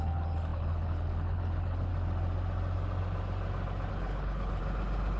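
Pickup truck's engine idling steadily just after being started, heard from inside the cab, cutting off suddenly near the end.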